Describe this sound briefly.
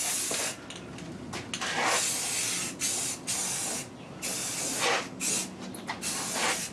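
Aerosol spray paint can hissing in many short bursts with brief gaps between them.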